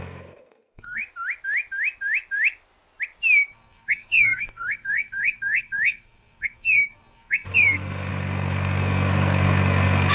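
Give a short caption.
Truck engine running steadily, sounded over toy trucks.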